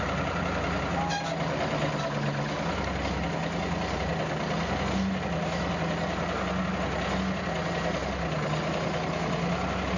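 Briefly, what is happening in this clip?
Vintage truck engine idling, its pitch slowly wavering up and down.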